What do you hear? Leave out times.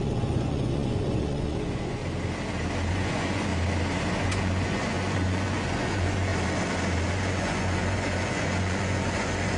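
Lockheed L-1049 Super Constellation's Wright R-3350 radial piston engines and propellers droning steadily in cruise, heard inside the aircraft.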